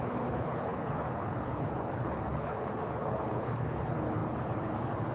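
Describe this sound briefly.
Steady low mechanical drone, like a distant engine, with faint steady hum tones under a noisy rumble.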